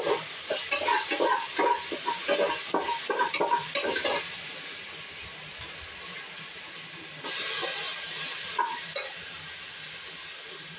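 A wooden spoon stirs and scrapes in an aluminium pressure-cooker pot of cooked toor dal with tomatoes, with quick irregular knocks against the pot for about four seconds. Then there is a steady sizzle of onions and spices frying in oil in a kadai, briefly louder a few seconds later.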